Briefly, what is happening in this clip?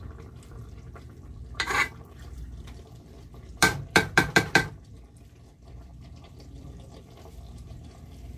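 Metal spoon stirring potatoes and cauliflower in an aluminium cooking pot.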